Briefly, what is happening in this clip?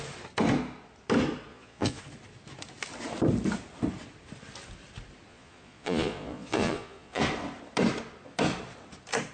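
Machete chopping into a green bamboo pole.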